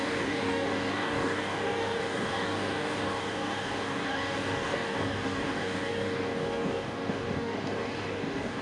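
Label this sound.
engine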